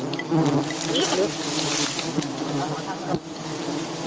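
A swarm of giant honeybees buzzing loudly in a steady dense hum, stirred up as their nest is being harvested. A single sharp knock comes a little before three and a half seconds in.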